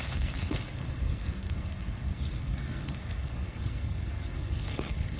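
Low rumble of wind on the microphone, with two sharp clicks, a loud one about half a second in and a fainter one about four and a half seconds in.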